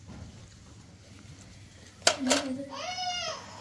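Two sharp clicks about two seconds in, then a small child's high-pitched drawn-out vocal sound lasting about a second and a half.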